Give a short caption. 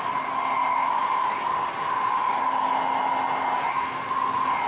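Small handheld travel hair dryer running steadily, blowing wet alcohol ink across a board: a whirring motor hum under rushing air.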